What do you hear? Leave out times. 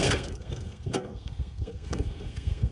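Clicks and knocks of a hard plastic case being carried and handled.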